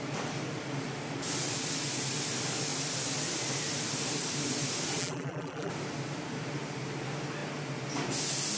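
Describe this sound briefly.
A loud, steady hiss in two spells.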